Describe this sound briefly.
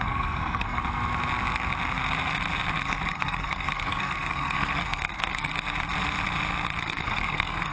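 Onboard sound of a racing go-kart's engine running at speed, its pitch rising and falling slowly as it accelerates out of and slows into corners, over a steady low rumble.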